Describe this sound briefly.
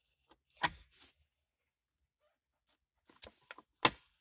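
A few sharp plastic clicks and clunks from a car's centre console as the gear selector's overdrive button and the pull-out ashtray are worked by hand.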